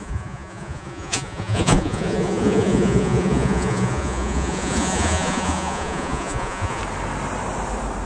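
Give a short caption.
A car passing by.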